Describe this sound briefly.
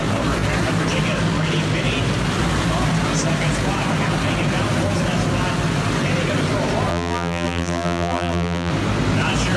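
A pack of racing karts' small engines running steadily as they circle an indoor dirt oval, with a babble of voices under it.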